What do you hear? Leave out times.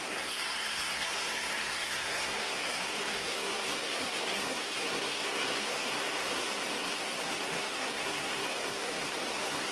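Plarail toy trains running: the small battery motors and gearboxes whir steadily while the wheels rattle along the blue plastic track.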